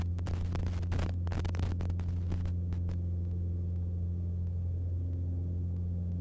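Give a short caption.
Mooney M20C's four-cylinder Lycoming engine and propeller droning at full takeoff power, heard from inside the cabin, its pitch steady during the takeoff roll.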